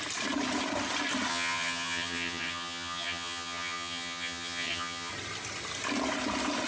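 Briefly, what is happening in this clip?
American Standard toilet flushing: water rushing and swirling down the bowl.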